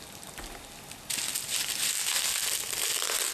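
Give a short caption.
A coffee grinder being unboxed: cardboard flaps and plastic wrapping rustling and crinkling in irregular bursts, with a few sharp clicks as parts are handled.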